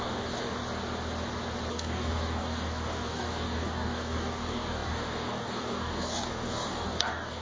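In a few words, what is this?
machine hum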